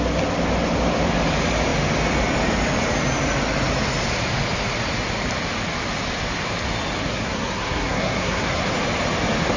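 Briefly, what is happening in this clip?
Level-crossing warning bell ringing in rapid, even strokes.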